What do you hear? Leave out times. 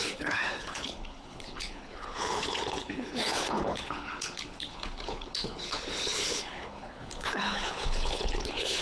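People slurping hot, spicy momo soup from bowls and eating the dumplings, with spoons and forks clinking against ceramic bowls and short mouth and breathing noises in between.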